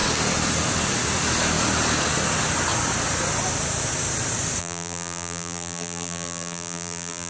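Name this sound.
vehicle engine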